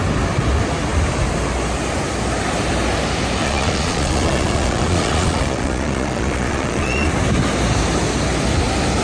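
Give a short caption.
Ocean surf breaking and washing against rocks and shore, with wind buffeting the microphone.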